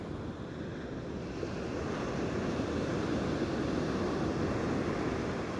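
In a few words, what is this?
ocean surf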